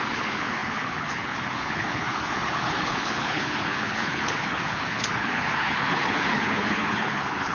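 Steady background noise of street traffic, with a couple of faint sharp clicks about halfway through.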